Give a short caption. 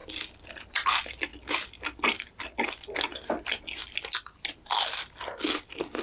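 Close-miked eating sounds.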